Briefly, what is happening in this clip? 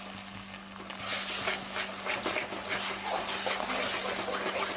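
Beaten eggs sizzling in hot oil in a metal kadai while a metal spatula scrapes and stirs them, breaking them into scrambled egg.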